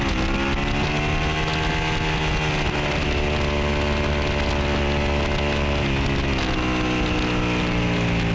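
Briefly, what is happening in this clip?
Racing motorcycle engine held at high revs with heavy wind noise.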